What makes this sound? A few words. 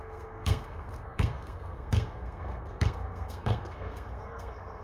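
basketball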